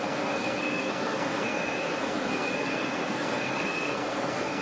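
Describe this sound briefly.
Atlas TS350 turret slitter rewinder running: a steady mechanical rush with a few low hums.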